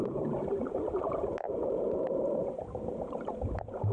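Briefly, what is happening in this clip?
Muffled underwater water noise picked up by a submerged camera.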